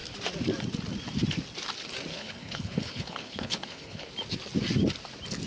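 Footsteps of a group walking on a stony trail: scattered taps and knocks of feet on rock, mixed with the group's voices talking.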